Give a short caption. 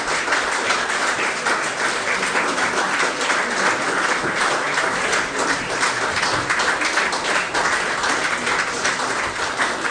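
Applause from a small house-concert audience.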